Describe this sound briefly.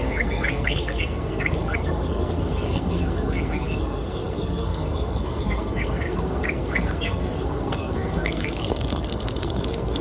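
Birds chirping and trilling over a steady insect drone.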